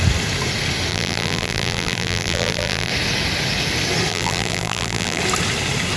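Wind buffeting the microphone with a rough low rumble, over the steady wash of small waves lapping against a stony lake shore.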